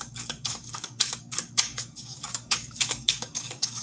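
A tarot deck being shuffled by hand: a quick, irregular run of light card clicks and flicks as the cards slip against each other.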